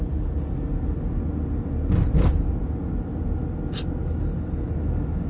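Steady low rumble of a Fiat Fiorino van's engine and tyres on the road, heard from inside the cab while driving. A brief thump comes about two seconds in and a short click at about four seconds.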